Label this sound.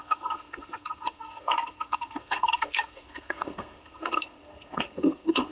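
engine parts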